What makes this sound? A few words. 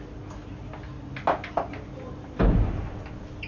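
knocks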